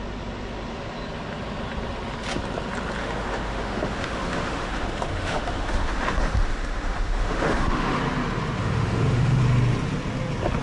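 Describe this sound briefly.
Four-wheel-drive vehicle driving slowly over a rough dirt trail.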